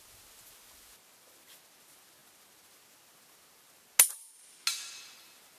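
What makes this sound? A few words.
air rifle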